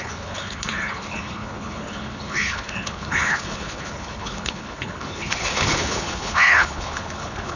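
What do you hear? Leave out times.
House crows cawing.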